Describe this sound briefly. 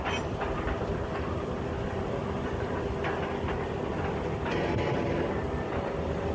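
Truck-mounted borewell drilling rig running steadily, with a few sharp metallic clanks from the drill head.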